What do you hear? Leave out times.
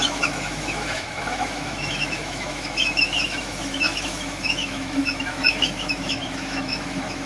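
Bulldozer's steel crawler tracks squealing in many short, high-pitched squeaks as the machine travels, over its running diesel engine, with a couple of sharp metallic clanks.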